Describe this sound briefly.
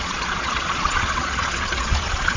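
Small creek running with a steady trickling, babbling rush of water.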